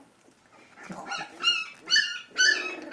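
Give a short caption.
Three-week-old Standard Schnauzer puppies yipping and squealing as they play.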